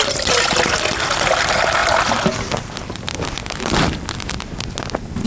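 Water pouring from a soft plastic water bag into a metal cooking pot, splashing steadily for about three seconds. Then a series of sharp clicks and pops from a wood campfire.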